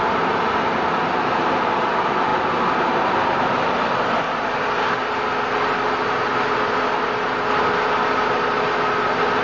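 Motor-driven rotary oil extraction machine (chekku) running steadily: a constant mechanical whirr with a few steady tones and no pauses.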